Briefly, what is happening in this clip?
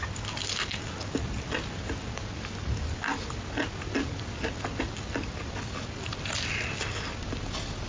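Crispy breaded fried chicken being eaten: irregular crunching bites and chewing of the fried crust, with crackles as pieces are torn off by hand. The crunches come as sharp separate snaps.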